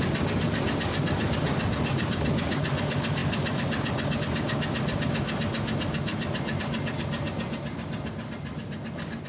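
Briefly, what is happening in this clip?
HBU-20 diesel-electric locomotive engine running steadily while the train rolls slowly into the station.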